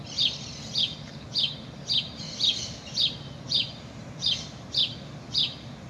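A bird repeating one short, high, falling chirp at an even pace of about two a second, over a faint steady low hum.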